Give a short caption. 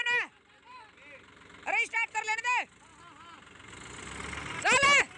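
A series of about six short, loud shouted calls from men, each rising and falling in pitch, with tractor diesel engines running underneath between the calls.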